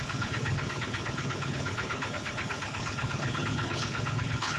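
A steady low hum with a fast, even buzz running through it, and two short clicks near the end.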